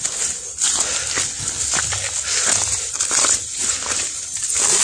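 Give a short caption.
Dry grass and brush rustling and crackling as people push through it and scramble up a scrubby hillside on foot.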